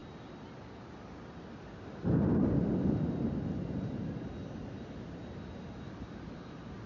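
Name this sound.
thunder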